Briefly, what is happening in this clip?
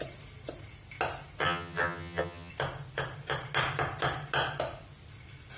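Steel meat cleaver chopping a pile of thin white noodles on a round wooden chopping board: sharp knocks of the blade hitting the board, in quick runs of chops with pauses between.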